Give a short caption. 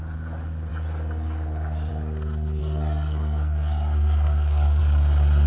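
Axial SCX10.3 RC crawler's electric motor and transmission gears whining steadily as the truck crawls over stones, getting louder as it comes closer.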